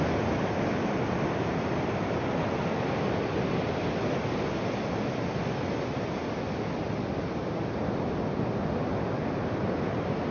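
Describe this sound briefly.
Ocean surf breaking and washing up a sandy beach.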